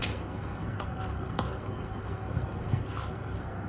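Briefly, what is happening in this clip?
Kitchen knife cutting a round of pizza dough in two: a few faint clicks and scrapes of the blade against the countertop as it presses through.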